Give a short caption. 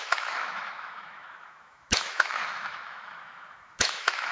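Remington 597 semi-automatic .22 rimfire rifle firing CCI rounds.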